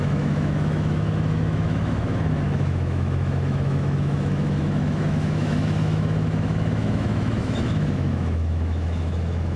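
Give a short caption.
Cummins ISC diesel engine of a 2002 Blue Bird CS transit bus, heard from inside the bus while driving. The engine note changes pitch in steps several times as the Allison B400R automatic transmission shifts.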